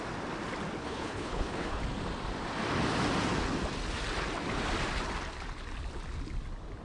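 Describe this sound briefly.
Ocean surf washing up a sandy beach, waves breaking and foaming in the shallows, with wind on the microphone.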